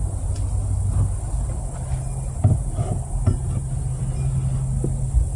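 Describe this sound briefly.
Handling of a wooden Layens beehive.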